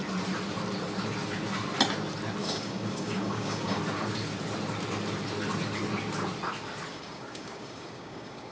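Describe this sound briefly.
A pot of beef and ginger broth boiling on a portable stove.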